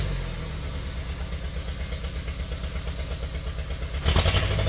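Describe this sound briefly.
Logging tractor's engine held at high revs.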